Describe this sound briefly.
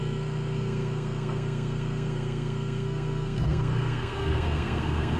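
Hardinge HC chucker lathe running with its spindle turning, a steady machine hum.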